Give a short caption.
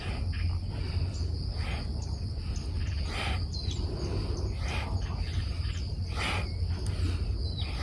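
A steady high-pitched insect drone, unbroken throughout. Faint short rustles and knocks are scattered over it.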